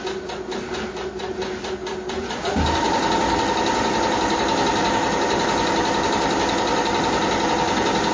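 Janome sewing machine stitching through fabric at a moderate, even pace. About two and a half seconds in it speeds up sharply and runs fast and louder for about six seconds. It stops suddenly shortly before the end.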